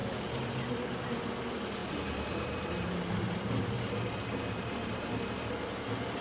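Engine of the green lifting machine holding the car over the tank, running steadily.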